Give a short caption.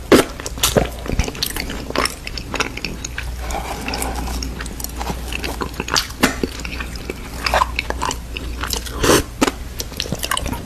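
Close-miked biting and chewing of bars styled as soap: sharp, irregular crunches and wet mouth sounds, over a low steady hum.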